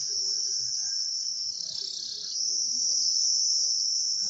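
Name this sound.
insect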